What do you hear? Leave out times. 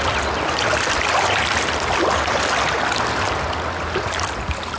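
Soft, steady rushing of wind and water at a lakeshore.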